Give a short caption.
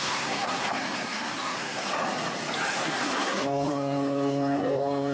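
A large ship runs up onto a beach with a rough, noisy rush of crashing and scraping.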